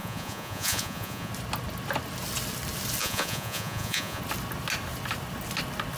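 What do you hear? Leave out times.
Scattered light clicks and taps from hands working at the bottom of a boat hull.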